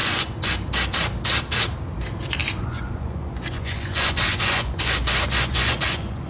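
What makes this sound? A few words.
spray can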